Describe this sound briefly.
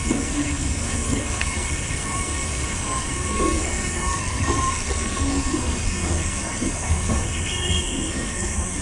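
Escalator running: a steady low mechanical hum with faint steady whine tones, heard while riding the steps up.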